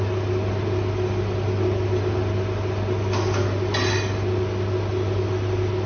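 Metal slotted spoon scraping and clinking against a kadai of frying oil while puris are fried: two brief strokes, about three and three and a half seconds in, over a steady low machine hum.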